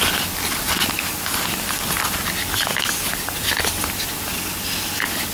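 A cat nibbling and biting at a grooming brush while being brushed: faint, scattered clicks and rustles.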